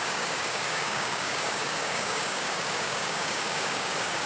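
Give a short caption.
Water rushing and splashing over rocks in a small cascade, a steady, unbroken rush.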